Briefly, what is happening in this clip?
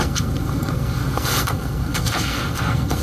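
Handling noise from a MacBook Pro lying upside down on carpet.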